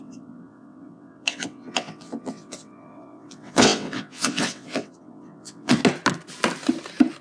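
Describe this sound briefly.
A small plastic bottle being flipped and landing on a wooden shelf: separate sharp knocks and clatters.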